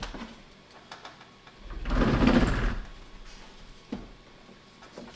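The boxed-up enclosure of a Bambu Lab P1S 3D printer being slid and turned on a wooden table: a loud scraping rub about one and a half seconds in that lasts about a second, with a few light knocks and clicks from handling before and after.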